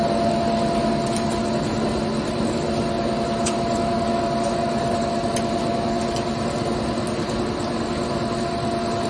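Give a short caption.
CNC turning lathe running with its spindle and chuck turning at a steady speed: a steady mechanical hum made of several held tones, with a faint high whine above.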